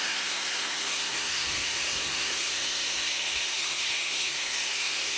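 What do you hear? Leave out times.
Festool TS55 plunge-cut circular saw cutting along its guide rail through an oak beam, running steadily.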